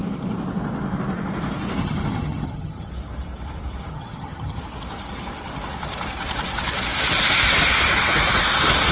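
Norfolk & Western No. 475, a 4-8-0 steam locomotive, approaching and getting steadily louder, a low rumble giving way to loud steam hiss from about two-thirds of the way in. A few sharp clicks come near the end.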